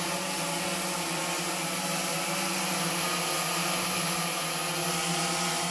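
Aerigon cinema drone, a large multirotor carrying a camera gimbal, hovering: the steady buzzing hum of its propellers and motors, held at one pitch.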